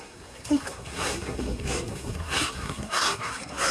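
Icy sea water sloshing and splashing around a swimmer's body as he moves through it, with wind on the microphone and a short gasp from the cold about a second in.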